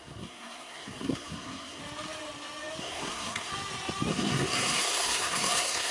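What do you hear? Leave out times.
Bicycle on training rollers: the roller drums and tyres whir, rising in pitch as the rider spins up, holding steady at speed.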